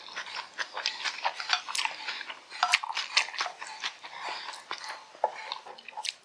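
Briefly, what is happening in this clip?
Close-miked eating of black bean noodles.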